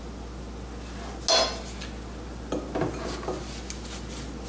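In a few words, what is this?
ceramic dish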